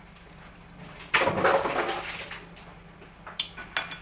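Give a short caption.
Eating crispy fried beef intestine chicharon: scattered crunching and chewing, with light clicks of fingers picking pieces off a plate.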